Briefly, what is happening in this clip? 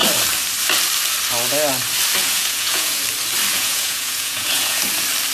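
Cubed meat frying and sizzling in a large wok, stirred with a metal spatula.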